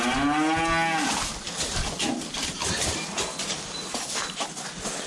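A young fattening bull moos once, one drawn-out call that fades out a little over a second in. After it, only faint rustling and a few small knocks from the cattle at the feed barrier.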